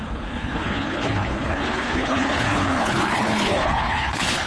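A car's tyres squealing as it slides sideways on the road, with its engine revving, loudest about three seconds in. A short, sharp burst of noise near the end.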